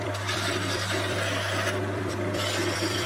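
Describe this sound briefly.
Wood lathe running with a steady motor hum while a flat turning tool cuts the spinning African padauk handle, a continuous rasping scrape.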